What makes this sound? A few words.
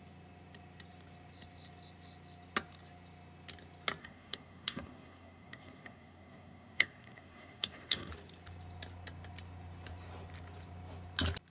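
power driver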